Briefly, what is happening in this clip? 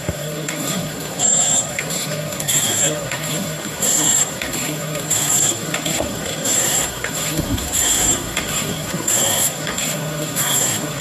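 Jones & Shipman surface grinder running.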